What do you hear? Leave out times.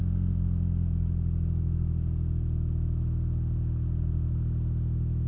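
Motorcycle engine and exhaust under way, accelerating and shifting up.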